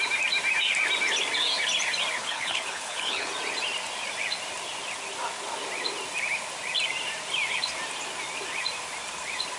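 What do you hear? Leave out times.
Many songbirds singing at once, with dense overlapping chirps and trills, and a wild turkey gobbler gobbling among them.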